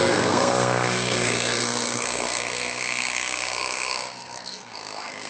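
Large bus engine running close by, a steady low drone, dropping away about three and a half seconds in.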